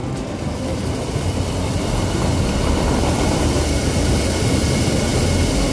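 Inflatable sled tubes rolling down a roller slide, the plastic rollers spinning under them in a steady low rumble that drops off suddenly near the end.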